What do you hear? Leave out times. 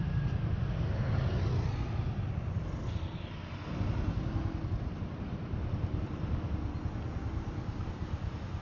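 Motor scooter engine idling steadily close by, with traffic passing on the street.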